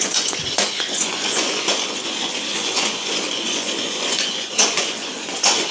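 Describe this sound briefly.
A battery-powered weasel ball toy, an orange-and-blue ball with a furry tail, whirring faintly as it rolls around on a tile floor. Scattered light clicks and taps come through as it bumps and skitters along.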